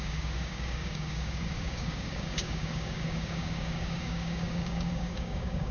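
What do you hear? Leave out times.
Cabin noise of an Airbus A320 rolling on the ground: a steady low rumble of the jet engines at idle.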